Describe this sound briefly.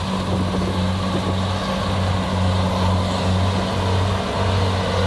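Kubota DC70 Plus combine harvester running steadily while cutting and threshing rice: a continuous low engine drone that pulses slightly, with machinery noise over it.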